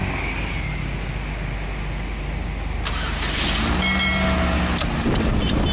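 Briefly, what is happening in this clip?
Road traffic in several short clips: heavy diesel trucks running on the street.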